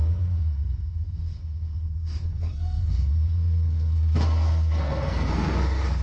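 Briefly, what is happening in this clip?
Pickup truck with a Boss XT V-plow working, its engine giving a steady low rumble.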